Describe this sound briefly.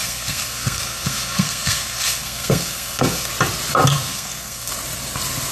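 Chicken sausage, onion and bell pepper frying in a stainless steel skillet with a steady sizzle, while a spatula stirs the mix and knocks and scrapes against the pan at irregular moments, a few knocks sharper than the rest.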